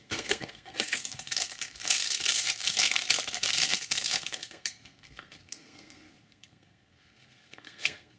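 A foil trading-card booster pack being torn open and crinkled for about five seconds, then going quieter as the cards are handled, with a couple of soft clicks near the end.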